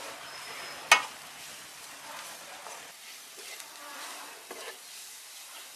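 Wooden spatula stirring and tossing fried noodles with egg in a nonstick frying pan, scraping and rustling over a light sizzle. Twice near the start, about a second apart, the spatula knocks sharply against the pan.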